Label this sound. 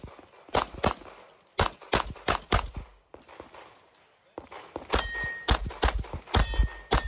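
pistol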